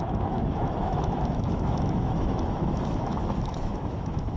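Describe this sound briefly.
Wind rushing over the microphone of a mountain bike descending a dirt trail at speed, with tyres rolling over dirt and gravel and many small rattles and clicks from the bike.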